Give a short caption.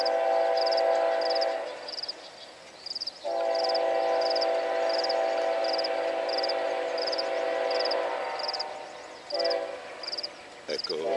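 A BNSF GE diesel locomotive's multi-note air horn sounding the grade-crossing signal of two long blasts, a short one and a long one, the standard warning for a road crossing ahead. Two more long, louder blasts follow as the train draws closer.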